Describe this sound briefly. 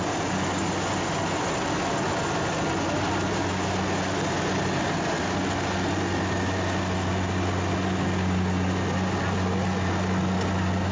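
Kubota DC-70 combine harvester's diesel engine running steadily under load while it harvests rice, a continuous drone with the clatter of the working machinery.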